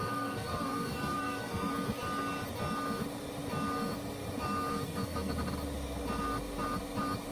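Small CNC mill's spindle whining steadily while a single-flute end mill cuts into a block of HDPE plastic, with a grinding cutting noise under the whine. Toward the end the sound turns choppy, with short breaks.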